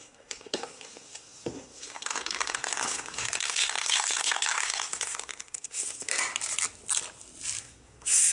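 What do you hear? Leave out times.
Aerosol can of spray paint spraying.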